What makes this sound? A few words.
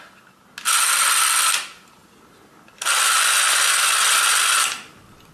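movie camera motor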